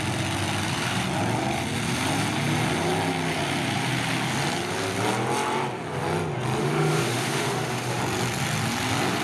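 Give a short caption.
Several demolition derby cars' engines revving hard over and over, their pitch rising and falling as the drivers spin their wheels in the mud and ram one another.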